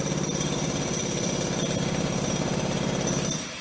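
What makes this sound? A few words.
construction machinery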